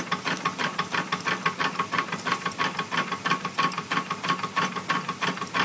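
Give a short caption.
Homemade horizontal Stirling engine built from aluminum drink cans.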